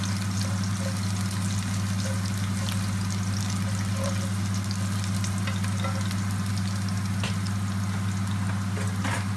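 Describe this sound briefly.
Chopped garlic frying in oil in a terracotta cazuela, sizzling with many small crackles as a slotted spatula stirs and scrapes it through the pan. A steady low hum runs underneath.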